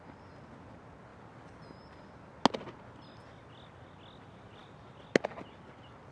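A baseball smacking into a catcher's leather mitt, a sharp pop twice, about two and a half seconds apart, each followed by a couple of lighter clicks.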